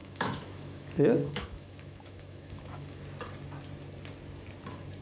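Homemade potato French fries frying in hot fat: a steady, faint sizzle with a few light clicks scattered through it.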